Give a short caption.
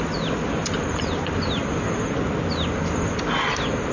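Birds giving short falling chirps over and over, over a faint steady insect buzz. A few sharp cracks and clicks cut through.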